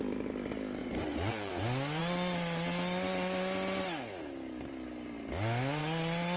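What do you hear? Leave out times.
Neo-tec NS892 two-stroke chainsaw, a Stihl MS660 clone with a cannon muffler, running at full throttle and cutting into a log.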